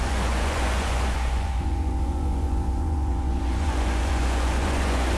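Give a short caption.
Ambient drone soundtrack.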